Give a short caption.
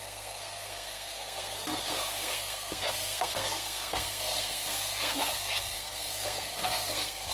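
Curry masala sizzling in a nonstick wok while a metal slotted spatula stirs it, with scattered clicks and scrapes of the spatula against the pan.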